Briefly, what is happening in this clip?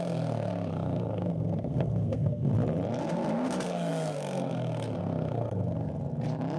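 Subaru Impreza WRX STi's turbocharged flat-four held on a Bee*R rev limiter, running loud and steady through a Blitz Nur Spec R exhaust, with a few sharp cracks as the limiter cuts the ignition.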